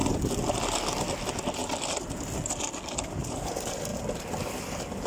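Steady rushing wind noise on the microphone of a Huawei P Smart 2019 phone held out while its user rides along.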